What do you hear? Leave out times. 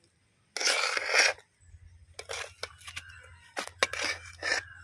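Perforated steel ladle scooping cooked white rice in an aluminium pot: scattered scrapes, clicks and knocks of metal on metal.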